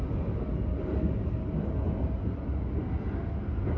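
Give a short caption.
Keikyu 1000 series train running, heard inside the car. Over a steady wheel-on-rail rumble.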